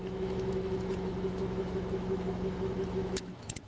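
1999 Honda Accord's 2.3-litre four-cylinder engine idling steadily, then cutting out about three and a half seconds in as pressure on the PGM-FI main relay breaks a cracked solder joint and interrupts power. A few sharp clicks come as it dies.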